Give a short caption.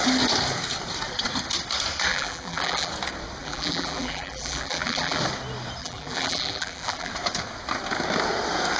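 Skateboard rolling over concrete ramps, its wheels making a continuous rolling noise, with many sharp clacks as the board and trucks knock against the concrete.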